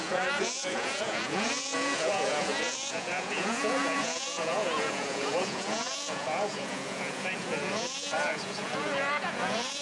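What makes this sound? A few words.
snowmobile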